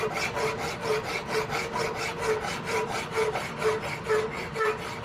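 Flat hand file stroking back and forth across the angled face of a steel buckhorn rear sight held in a bench vise, a steady rasping at about two strokes a second as the face is smoothed.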